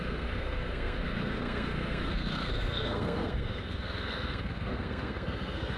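Single-cylinder engine of a modified Bajaj Pulsar NS200 motorcycle running steadily while being ridden, swelling slightly about two seconds in. Its clutch plates are burnt out, which the rider says stops the bike going above 49.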